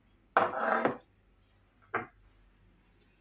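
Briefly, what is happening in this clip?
A few short knocks and clatters of kitchenware being handled and set down, about five in all.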